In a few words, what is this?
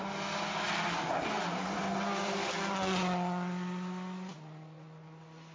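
rally car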